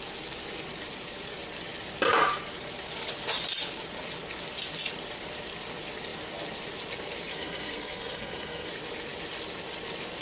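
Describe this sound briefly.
Meatballs sizzling steadily in the pot of a Ninja multicooker, with a dozen or so sharp clacks and scrapes of metal tongs against the pot as they are turned.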